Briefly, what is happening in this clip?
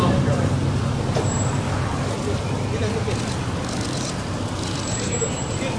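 Several people talking indistinctly at once over a steady low hum.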